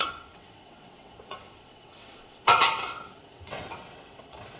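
Glass mason jars of yogurt with metal screw lids clinking and knocking against each other and the steel counter as they are picked up and packed into a cardboard box. About five separate knocks with a short ring, the loudest a little past halfway.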